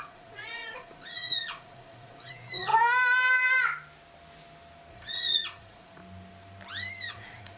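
Cat meowing again and again: a series of short rising-and-falling meows, with one long, loud, steady meow about two and a half seconds in.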